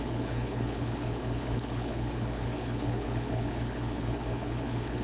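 Steady low machine hum with a pulsing drone, about four or five pulses a second, and a faint tick about two seconds in.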